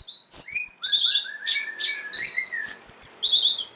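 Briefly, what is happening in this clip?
Orange-headed thrush singing.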